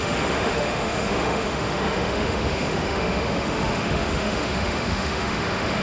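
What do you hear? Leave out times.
Jet engine noise of a landing Boeing 787 airliner passing low overhead.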